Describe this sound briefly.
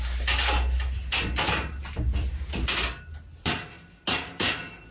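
Shelving being assembled: a string of sharp knocks, clicks and clatter as parts are fitted together and set down, with a few short pauses.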